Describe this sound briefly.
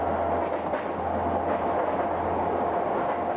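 Sotetsu 11000 series electric train heard from inside its motor car.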